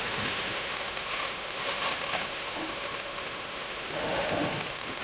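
Ground turkey and chicken sausage sizzling steadily as it browns in a pot, with a few light scrapes of a wooden spatula early on as the meat is broken apart.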